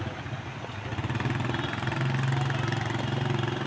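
Small motorbike engine running steadily as it rides past, getting louder about halfway through and dropping away at the end.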